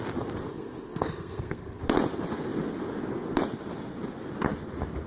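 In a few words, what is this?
fireworks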